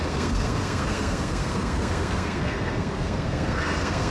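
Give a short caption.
Ocean surf breaking and washing over the rocks of a jetty, a steady rushing noise.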